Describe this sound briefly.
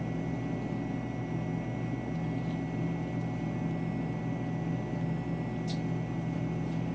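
Steady low machine hum with a thin high whine, broken by a few faint short clicks.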